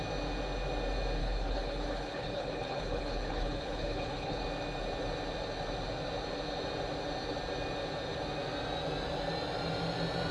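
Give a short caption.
Jet engine heard from inside the cockpit.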